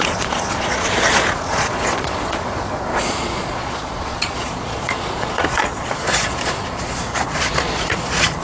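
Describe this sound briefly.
Close-up handling of a plastic chemical anchor resin cartridge: the mixing nozzle screwed on and the cartridge fitted into a cartridge gun, with scattered plastic clicks and scrapes.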